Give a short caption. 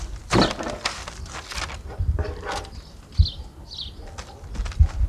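Parchment paper crinkling and rustling as a roasted rack of veal is handled on it, with a few soft knocks. A bird chirps in short falling notes several times.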